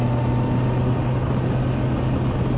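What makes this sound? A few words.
motorcycle engine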